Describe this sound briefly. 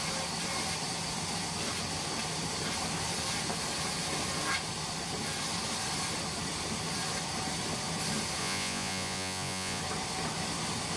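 Large sawmill band saw running steadily and cutting lengthwise through a wooden plank: a continuous dense hiss of blade and machine, with a few short clicks and knocks scattered through it.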